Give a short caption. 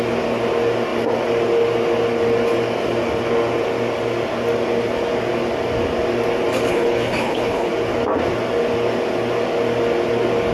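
A steady machine hum throughout, with a few fixed low tones.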